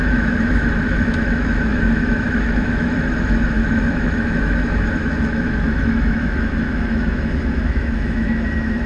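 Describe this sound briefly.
Cessna 208B Caravan's PT6A turboprop engine and propeller running, heard inside the cockpit during the landing roll-out and taxi.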